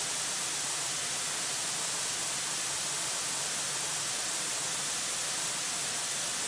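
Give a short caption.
Steady hiss of static from the nest camera's microphone, even and unchanging, with no other sound standing out.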